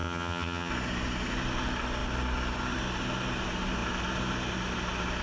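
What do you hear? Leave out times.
Kawasaki JS550 stand-up jet ski's two-stroke twin engine running steadily at cruising speed, with water spraying off the hull.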